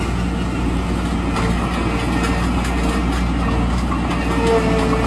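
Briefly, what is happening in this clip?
Custom-built crawler tractor on steel tracks driving slowly, its engine running steadily under the clank and rattle of the tracks, getting gradually louder.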